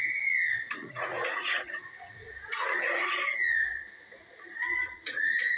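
A metal slotted spoon stirring and splashing thin spiced broth in an aluminium pot, in two swishing bursts, then a few sharp clinks against the pot. Over it a high animal call rises and falls several times, drawn out each time.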